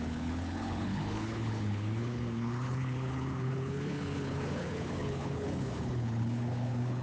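Off-road vehicle's engine running under load, its pitch wavering slightly up and down.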